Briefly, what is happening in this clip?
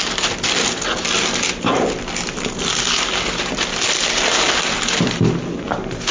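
Sheet of white paper being handled, folded and flipped, rustling and crinkling in irregular bursts.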